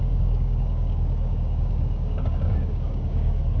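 Range Rover Sport engine running at low revs with a steady low rumble as the SUV crawls slowly through a ditch.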